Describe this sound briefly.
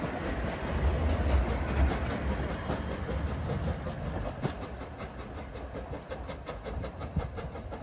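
Narrow-gauge steam tank locomotive pulling away with a train of carriages.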